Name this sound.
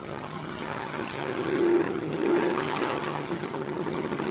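jet ski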